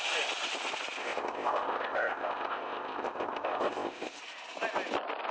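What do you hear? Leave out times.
Wind buffeting the microphone in gusts, over a two-cylinder veteran car engine running as the car drives past and away, with indistinct voices mixed in.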